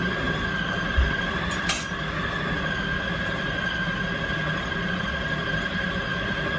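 Food processor motor running steadily with a high whine as it grinds beef and pork. A single sharp clink comes about one and a half seconds in.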